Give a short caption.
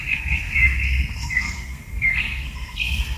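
Wild birds chirping and calling in repeated short phrases.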